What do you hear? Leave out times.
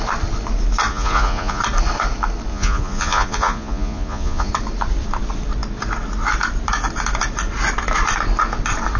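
Irregular light plastic clicks and scraping as an X-Sense XS01-WT Wi-Fi smoke detector and its small plastic parts are handled and fitted by hand.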